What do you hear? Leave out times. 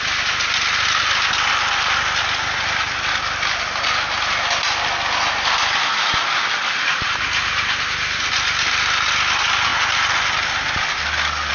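Several battery-powered Plarail toy trains running on plastic track: a steady whirring and rattling of their small motors and gears that swells and fades as trains pass close, with a few sharp clicks.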